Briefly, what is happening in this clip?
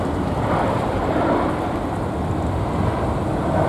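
A steady rushing noise of jet aircraft mixed with wind on the microphone.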